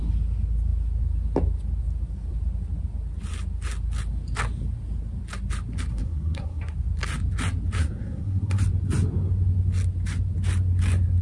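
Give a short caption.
Hand work on foam.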